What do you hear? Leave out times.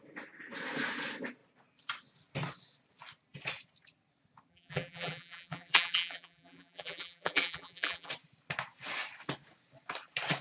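Upper Deck SP Authentic hockey card box and its foil packs being opened by hand: a run of irregular crinkles and rips.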